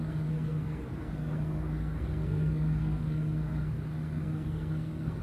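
A steady low machine hum, one constant low tone over a rumble, like a motor running somewhere near.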